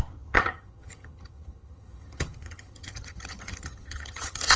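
Foil trading-card pack being handled and torn open: a series of clicks and rustles, then the crinkling tear of the wrapper near the end.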